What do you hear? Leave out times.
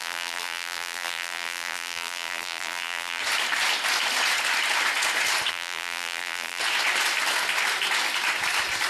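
A congregation applauding steadily.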